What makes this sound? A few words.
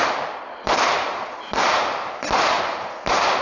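fireworks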